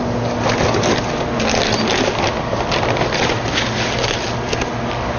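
Patterson Kelly stainless steel twin-shell V-blender running: a steady motor hum while the shell turns, with irregular clicks and rattles throughout.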